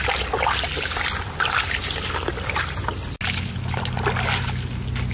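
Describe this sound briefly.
Footsteps through wet grass and shallow standing water: irregular splashes and rustles, over a steady low hum.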